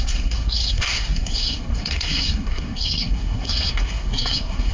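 Budgerigar chirping: short high calls repeated steadily about twice a second, with one brief rustle about a second in.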